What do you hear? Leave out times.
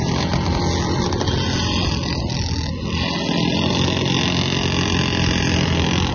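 Several motorcycles riding together in a group, their engines running steadily.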